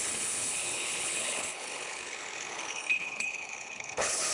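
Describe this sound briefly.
Metal-shop fabrication noise.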